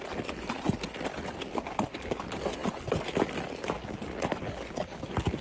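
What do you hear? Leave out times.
Horse's hooves clip-clopping on a dry, sandy dirt road.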